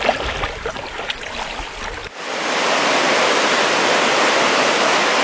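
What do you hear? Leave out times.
Water splashing and lapping around an inflatable packraft as it is paddled down a fast glacial river, with irregular paddle strokes in the water.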